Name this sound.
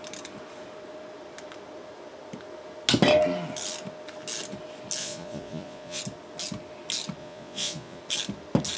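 ratchet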